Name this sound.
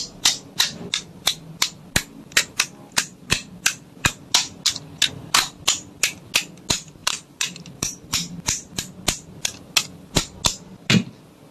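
LEGO bricks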